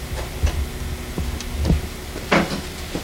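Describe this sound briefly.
A scattering of small knocks and clicks over a low steady hum.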